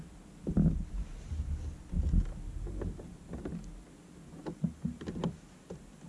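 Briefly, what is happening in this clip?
Sounds of a fishing kayak on the water: irregular knocks and bumps against the boat, over patches of low rumble.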